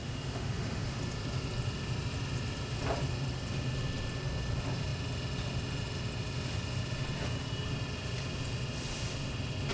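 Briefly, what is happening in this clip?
Twisted glutinous rice pretzel dough deep-frying: hot oil bubbling and sizzling steadily over a low rumble, with a few light clicks of metal tongs against the pieces and the fryer basket.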